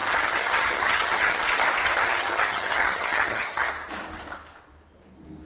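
Audience applauding, the clapping fading away about four seconds in.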